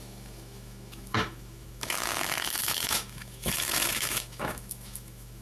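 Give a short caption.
A tarot deck being shuffled by hand: a few light ticks, a sharp click.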